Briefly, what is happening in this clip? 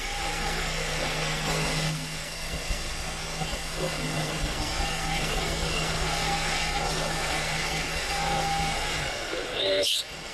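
A workshop machine's motor running steadily with a low hum.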